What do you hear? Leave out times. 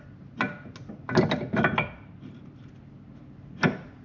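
A new PowerStop Z26 ceramic brake pad being worked into a Dodge Charger Hellcat's brake caliper.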